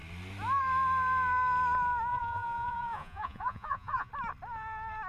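A Polaris RZR side-by-side's engine revs up as it strains at the muddy river bank, then a long high-pitched yell, held for about two and a half seconds, drowns it out, followed by several shorter excited cries.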